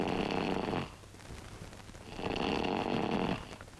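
A sleeping person snoring: two rasping snores, the second, about two seconds after the first ends, longer and louder.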